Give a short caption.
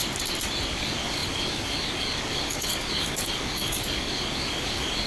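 Crickets chirping in a steady, evenly pulsing trill, with a few short faint clicks scattered through.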